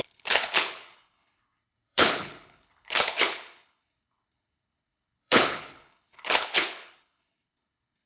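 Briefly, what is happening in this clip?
Nerf Rival Roundhouse spring-powered blaster, with its stock spring, being fired and worked over and over.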